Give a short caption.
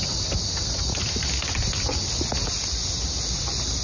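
Insects chirring steadily in grass.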